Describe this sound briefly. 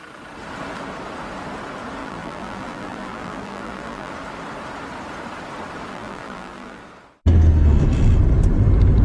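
Dashcam audio of a moving car: steady road and vehicle noise.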